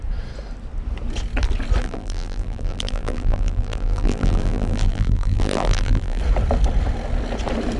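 Mountain bike ridden over a dirt trail: wind rumble on the camera microphone, with the bike rattling and knocking over bumps and a louder rough burst of noise about six seconds in.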